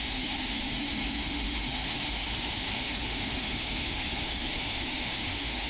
Heavily processed noise
Mucking about throwing a lot of filters and effects onto white noise.